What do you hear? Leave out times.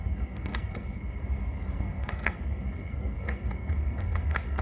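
A shikra hawk feeding on a pigeon: irregular sharp clicks and snaps as its beak tears at the flesh and feathers, over a low steady hum.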